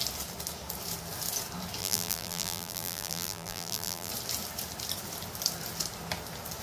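Homemade slime mixed with styrofoam beads being squeezed and kneaded by hand, giving a continuous run of small crackles and pops. The maker thinks she put in too much activator, so the slime is stiff and tears instead of stretching.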